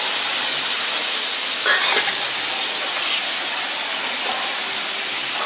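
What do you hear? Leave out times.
Meat slices sizzling in oil on a steel teppanyaki griddle, a steady hiss, with a few sharp clicks of a metal spatula on the plate.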